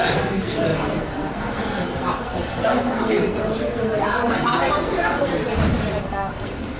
W 14th Ave Pkwy, Denver, CO - Native American Section
A recording of the Native American section of the Denver Art Museum
CO, USA, 2 February 2013